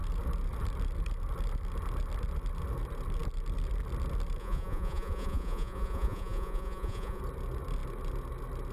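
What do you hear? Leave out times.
Two-dog dryland kick scooter rolling fast over a dirt track, a loud steady rumble of wheel noise and wind buffeting the handlebar-mounted camera.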